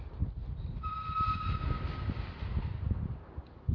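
Outdoor street sound with wind rumbling on the microphone. About a second in, a distant horn-like tone holds one steady note for about a second and a half.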